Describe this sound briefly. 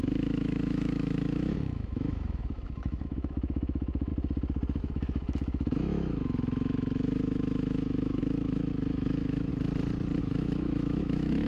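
Honda CRF450R dirt bike's single-cylinder four-stroke engine running under a rider on a trail, engine speed rising and falling with the throttle.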